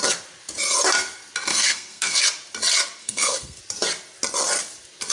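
Metal spoon scraping and stirring semolina around a metal pan, in rough strokes about twice a second. The semolina is being roasted in a little oil until it turns light brown, the stage before the sugar syrup goes in for halwa.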